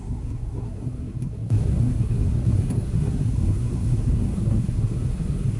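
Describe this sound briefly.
A car driving.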